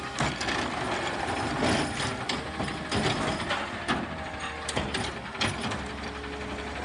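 McNeilus automated side-loader garbage truck's hydraulic arm lifting a wheeled trash cart and tipping it over the hopper, over the steady hum of the running truck. Sharp metallic clanks and knocks come about once a second as the cart is raised and dumped, the loudest about half a second in, around two seconds in and around three seconds in.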